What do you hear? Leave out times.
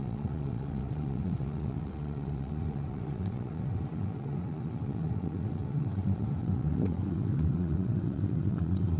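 Car running and rolling along a road, heard from inside the cabin: a steady, low-pitched engine and road noise.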